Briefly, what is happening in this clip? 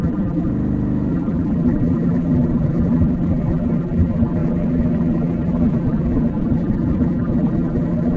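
Triumph Scrambler motorcycle engine running at a steady cruise, heard from the rider's seat: an even engine drone that holds one pitch, with no gear changes or revving.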